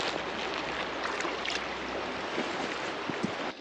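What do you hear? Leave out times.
Shallow river running over stones and gravel.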